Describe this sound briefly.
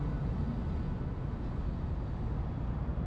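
Busy city street ambience: a steady low rumble of traffic, with people's voices in the background.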